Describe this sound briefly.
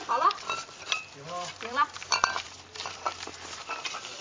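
Weimaraner puppies eating dog food from stainless steel bowls: a busy, crackly mix of chewing, lapping and muzzles clicking against the bowls.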